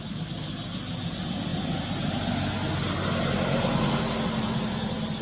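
Engine noise of a passing motor vehicle: a steady low drone over a broad hiss, growing louder to a peak about three seconds in, then easing off.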